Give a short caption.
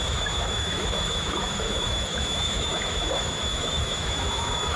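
Steady rush of a shallow rocky river flowing.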